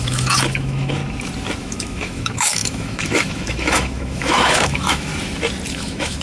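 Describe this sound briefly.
Close-up eating sounds.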